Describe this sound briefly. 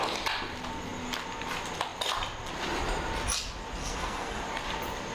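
Footsteps on a concrete floor and rustling handling noise as people walk, with a faint steady whine underneath.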